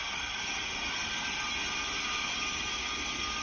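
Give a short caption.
Diesel-hauled freight train arriving, the locomotive's engine rumbling steadily.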